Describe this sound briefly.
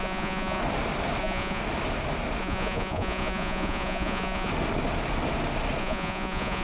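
Fiat Panda's 1.0 FIRE four-cylinder engine, worn and high-mileage, running steadily at a motorway cruise of about 130 km/h. It is heard from inside the cabin, mixed with loud, steady road and wind noise.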